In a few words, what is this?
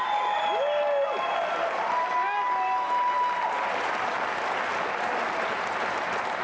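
crowd applause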